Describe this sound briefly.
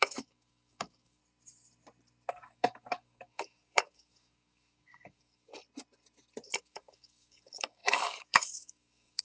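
Scattered small clicks, taps and light rattles of hands handling fine tinned wire and a plastic wire spool against a steel bench block, in several short bursts, over a faint low hum.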